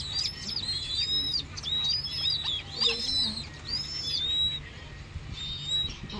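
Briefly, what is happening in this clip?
Downy raptor nestlings begging while being hand-fed, giving short high chirps over and over.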